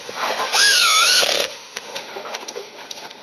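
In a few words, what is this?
power drill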